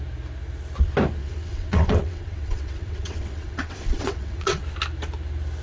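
A few light clicks and knocks at uneven intervals, the loudest a quick double knock a little over one and a half seconds in, over a steady low hum.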